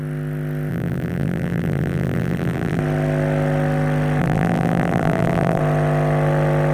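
Bare subwoofer driver, powered by a TPA3116D2 class-D amplifier board, playing a steady low test tone from a function generator with a buzzy edge. It grows steadily louder as the volume is turned up, and from about halfway through the buzz gets brighter. It cuts off abruptly at the end: the host is pushing the amp into overcurrent protection with a 2.5 ohm load.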